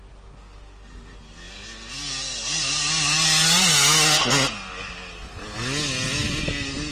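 Motocross bike engine revving up and down as the bike passes close by, swelling to its loudest about three and a half seconds in and cutting off abruptly, then a second bout of rising and falling revs.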